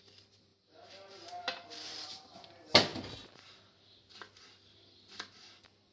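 Kitchen knife slicing through lemons and knocking on a bamboo cutting board: about five separate knocks, the loudest about three seconds in.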